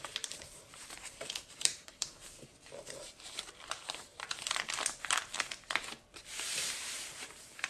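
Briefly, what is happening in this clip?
Kraft paper crinkling and rustling in irregular bursts as it is folded, creased and pressed flat by hand.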